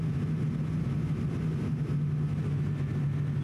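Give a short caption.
Steady drone of an ATR42-600's turboprop engines and propellers heard inside the passenger cabin, a strong low hum holding an even pitch throughout.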